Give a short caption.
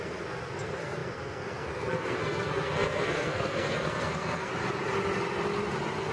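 City transit buses' engines running as the buses move off along a city street.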